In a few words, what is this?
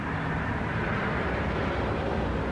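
background hum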